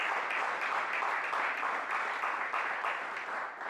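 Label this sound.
applause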